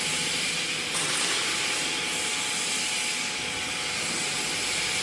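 Hydraulic power unit of a four-column tea-cake press running as the press cycles: a steady hiss of pressurised oil over a faint steady hum. The hiss brightens briefly about a second in.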